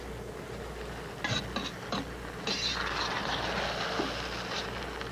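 A few light metallic clinks from a stainless steel cooking pot and its lid, then a soft hiss for about two and a half seconds from the pot of rice simmering and steaming.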